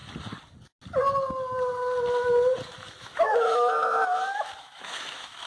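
American hunting hounds baying: two long howled calls about half a second apart, the first held steady and slightly falling, the second wavering, with footsteps rustling through dry leaf litter.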